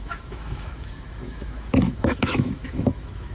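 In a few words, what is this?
clicks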